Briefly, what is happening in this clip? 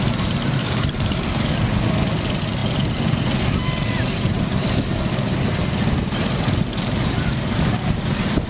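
Small petrol go-kart engines running as karts drive around the track, a steady, dense mechanical noise.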